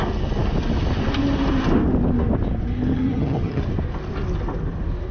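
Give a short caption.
Autocar/Heil front-loader garbage truck's engine running.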